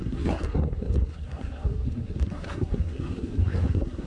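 Wind buffeting the microphone in a steady low rumble over choppy floodwater, with water lapping and splashing.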